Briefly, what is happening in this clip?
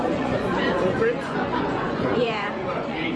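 Many people talking at once in a busy restaurant dining room, a steady babble of overlapping conversation.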